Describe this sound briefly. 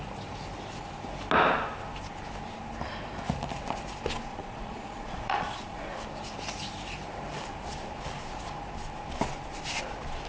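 A few soft knocks and pats on a marble worktop as hands fold and roll bread dough.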